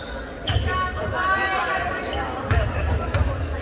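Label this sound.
basketball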